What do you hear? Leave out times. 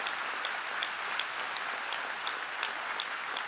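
A large seated audience applauding steadily, with a few individual claps standing out sharply.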